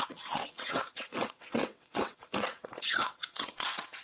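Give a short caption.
A person biting and chewing hard clear ice, a dense run of sharp cracking crunches as the ice breaks between the teeth.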